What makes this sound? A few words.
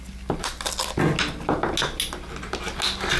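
oyster shells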